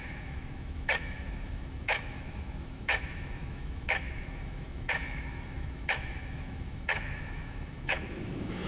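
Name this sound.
clock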